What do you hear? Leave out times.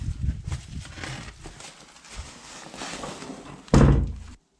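Footsteps and scuffing over loose rubble and wooden boards on a concrete bunker floor.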